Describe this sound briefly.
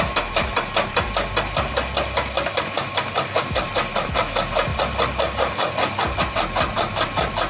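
An electric-motor-driven chaff cutter running and chopping green fodder.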